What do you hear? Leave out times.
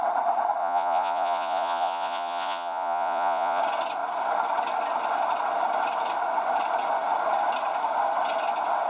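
Model diesel locomotive sound through a small onboard speaker: a steady diesel engine running note.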